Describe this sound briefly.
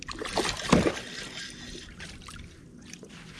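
Knocks and thumps of gear and body against a plastic pedal kayak, with clothing rustling and water lapping at the hull.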